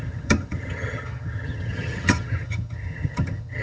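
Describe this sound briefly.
Light, sharp metallic clicks and taps, about ten spread unevenly, from snap ring pliers and a snap ring being worked off an Indian Challenger motorcycle's rear brake pedal pivot.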